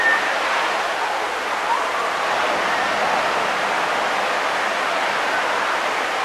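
Steady wash of gentle surf breaking on a sandy beach, heard from a distance.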